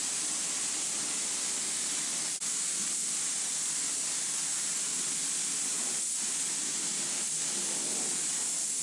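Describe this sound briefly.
Gravity-feed automotive spray gun hissing steadily as compressed air atomises clear coat onto the car body.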